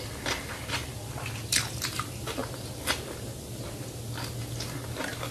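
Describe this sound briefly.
Close-up eating sounds of a person eating thin rice noodle soup: chewing, with scattered short smacks and clicks. A low steady hum runs underneath.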